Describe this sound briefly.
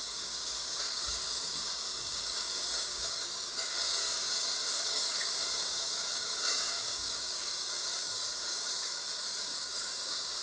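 A steady high hiss.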